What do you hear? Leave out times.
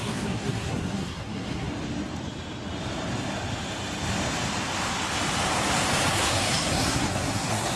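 Autorack freight cars rolling past steadily, their steel wheels rumbling on the rails, with thin high-pitched wheel squeal coming and going.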